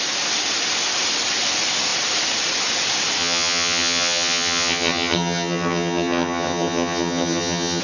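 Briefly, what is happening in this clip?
Heavy rain hissing steadily.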